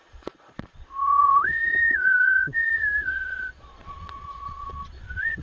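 A person whistling a slow tune in pure held notes. It starts low about half a second in, steps up and back down in phrases, holds one long lower note in the middle and ends on a short rising phrase. Wind rumbles on the microphone underneath.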